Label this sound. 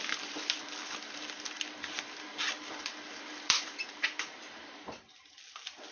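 plastic wrapping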